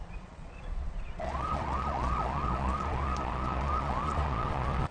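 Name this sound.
siren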